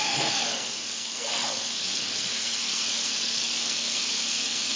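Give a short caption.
MATEC 30 HV five-axis machining center running with a steady hum. Its axis drives whine, rising and falling, as the head travels at several moments.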